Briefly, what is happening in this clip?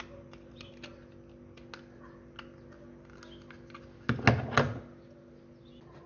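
Light clicking and rustling of hands handling a string of thin-wire fairy lights and its small plastic battery box.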